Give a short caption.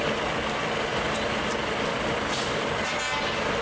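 Heavy Volvo FH trucks' diesel engines running steadily as the lorries pull out one after another.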